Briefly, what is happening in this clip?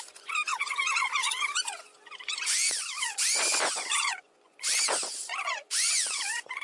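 Corded 500 W electric impact drill boring small holes through a thin plastic bottle in many short bursts. The motor's pitch rises as each burst is triggered and falls away between holes.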